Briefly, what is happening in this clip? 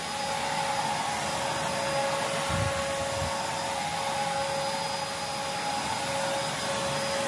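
Prolux X8 Elite backpack vacuum cleaner running steadily: a continuous motor whine over a rushing hiss of airflow. Two brief low thumps come late on.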